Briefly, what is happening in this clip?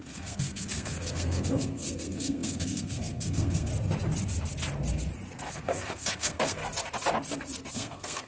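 Cleaning and handling sounds: something rubbed and scrubbed against a surface, with many small clicks and knocks.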